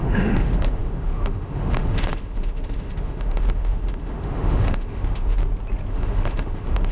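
Car cabin noise while driving: a steady low rumble of engine and tyres, with frequent short knocks and rattles.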